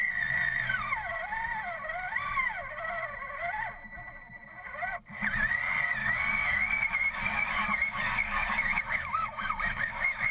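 Stock Traxxas Summit RC truck's brushed Titan 775 electric motor and geartrain whining as it drives through mud and water, the pitch rising and falling with the throttle. The whine sinks low and fades about three and a half seconds in, a sharp click comes a moment later, then the whine returns high and warbles quickly.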